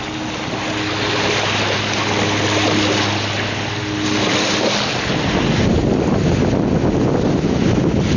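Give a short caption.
Wind blowing over the microphone with small waves lapping at a sandy shore.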